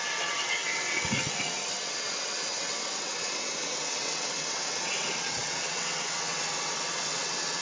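Netgain Warp 9 DC motor and the coupled Siemens 1PV AC motor running at a steady speed on a test bench, a loud, even electric-motor whine over a low hum.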